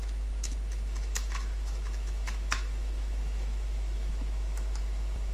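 A few faint, scattered key clicks of computer keyboard typing over near-silent room tone.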